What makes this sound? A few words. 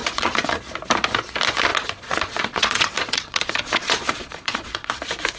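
paper bag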